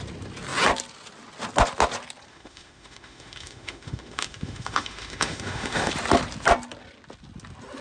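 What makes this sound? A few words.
objects crushed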